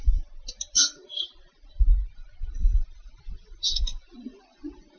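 Carom billiard balls clicking: short groups of sharp clicks of the cue tip and the balls striking one another, once about a second in and again near four seconds. Between them come a few low dull thuds.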